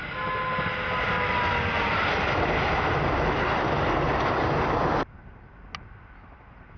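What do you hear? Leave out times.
Electric express train passing close by.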